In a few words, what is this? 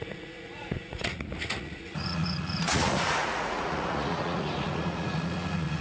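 howitzer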